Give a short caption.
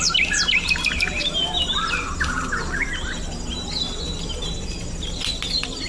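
Several birds chirping and calling in quick, overlapping bursts.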